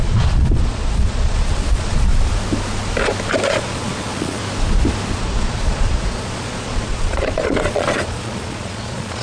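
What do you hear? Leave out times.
Intermittent scraping and knocking of a utensil in a plastic tub and against reef rock as wet stone fix cement is scooped out and pressed into the rock seams, in short scattered strokes over a steady low hum.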